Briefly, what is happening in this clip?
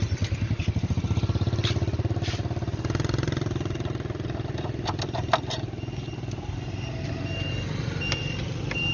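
A motor vehicle running.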